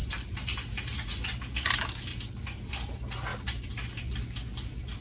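Hands dredging raw pork chops in flour in a disposable foil pan: irregular soft pats, with small crackles and clicks from the foil, one sharper click about one and a half seconds in. A steady low hum runs underneath.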